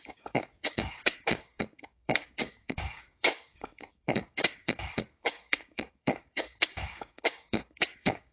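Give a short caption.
Vocal beatboxing.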